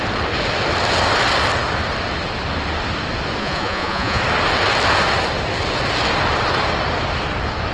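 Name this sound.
rocket engine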